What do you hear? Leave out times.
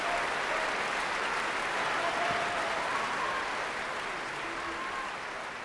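Large theatre audience applauding steadily.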